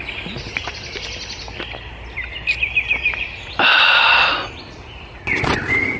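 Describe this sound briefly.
Woodland birdsong: several small birds singing, with fast repeated trills and chirps.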